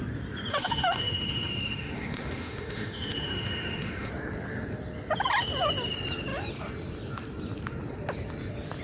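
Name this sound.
parakeet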